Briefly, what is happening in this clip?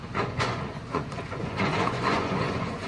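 Lonking excavator's diesel engine running steadily while its bucket scrapes and breaks rock, with irregular loud clattering and crashing of rock and metal.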